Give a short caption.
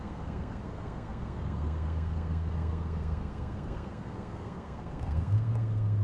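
Car driving slowly over a snow-packed, rutted road, heard from inside the cabin: a steady low rumble of engine and tyres.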